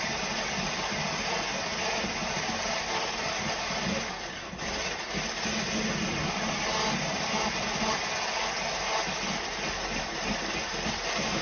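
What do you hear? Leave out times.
Handheld electric whisk running steadily, its whisk beating cold, firm shea butter in a glass jar.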